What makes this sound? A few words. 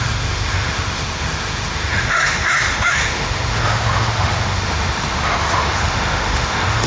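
crow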